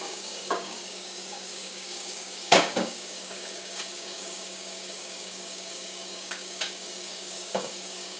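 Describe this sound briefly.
Kitchen tap running steadily into a sink while something dirty is washed.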